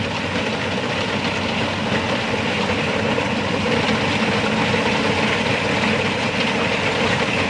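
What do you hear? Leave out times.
Rice combine harvester running as it cuts standing rice, its engine and threshing machinery making a steady mechanical din that grows louder as the machine draws closer.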